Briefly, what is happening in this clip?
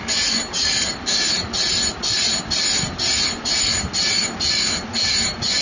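Band saw blade teeth being sharpened.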